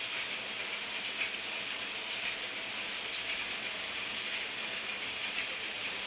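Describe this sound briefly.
Ryobi 3302H two-colour sheet-fed offset printing press running at full speed, a steady, even mechanical noise from its feeding and printing mechanism.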